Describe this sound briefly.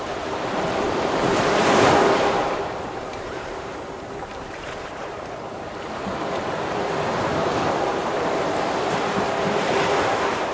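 Waves washing in slow swells.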